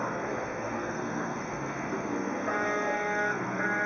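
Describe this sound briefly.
Steady street traffic noise.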